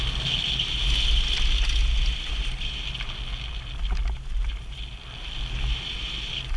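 Wind rushing over a helmet-mounted camera's microphone as a downhill mountain bike runs fast over a dirt and gravel trail, with steady tyre and bike rattle noise and a few short knocks from rough ground about halfway through.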